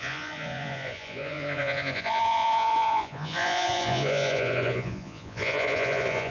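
Zwartbles sheep bleating: a string of about five wavering calls, some deep and some higher-pitched, one after another and now and then overlapping.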